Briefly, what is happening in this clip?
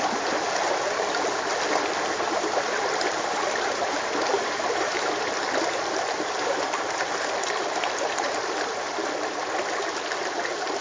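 Shallow stream rushing and babbling over stones in small riffles.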